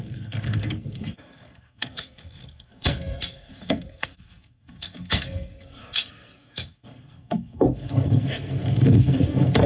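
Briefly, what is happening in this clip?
Ratcheting PVC pipe cutter squeezed through a length of PVC pipe.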